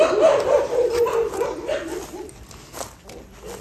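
Blue Lacy puppies whining, a wavering high cry that fades away about two seconds in, leaving a few faint clicks.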